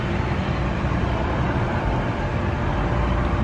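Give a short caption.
Steady street traffic noise.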